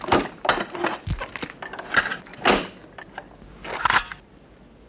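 Metallic clacks and clicks of a belt-fed MG 34 machine gun being loaded: the cartridge belt laid into the feed, the cover snapped shut and the cocking handle worked. About half a dozen sharp clacks, the loudest near the middle and a final cluster about four seconds in.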